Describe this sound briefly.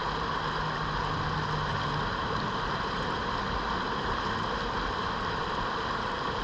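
Steady rush of river water pouring over a shallow riffle, heard from a kayak sitting in the current just below it.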